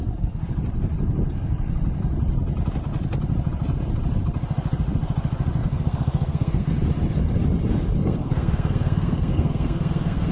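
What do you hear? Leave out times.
Motorcycle engine running steadily while the bike is ridden along a sandy dirt track, heard from the rider's position with a steady hiss of wind and road noise over the engine hum.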